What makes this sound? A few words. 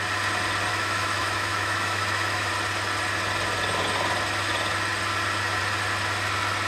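lathe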